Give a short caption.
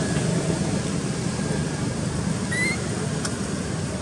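Steady low background rumble.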